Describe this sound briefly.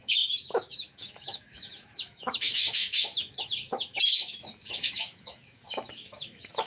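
A brood of newly hatched chicks peeping continually in quick, short high calls, with the mother hen clucking among them in lower, shorter notes.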